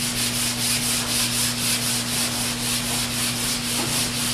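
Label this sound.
whiteboard eraser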